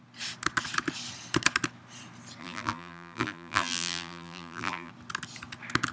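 Typing on a computer keyboard: irregular runs of sharp key clicks with short pauses between them, as an email address is entered.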